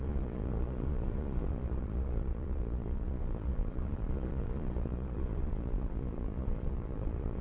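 Steady rush of riding wind over the camera mixed with the engine drone of a Yamaha Tracer 9 GT's three-cylinder engine, cruising at an even speed on the open road.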